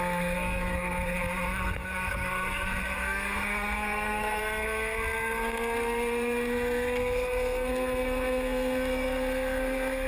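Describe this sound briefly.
125 cc two-stroke racing kart engine at high revs, heard from on board the kart.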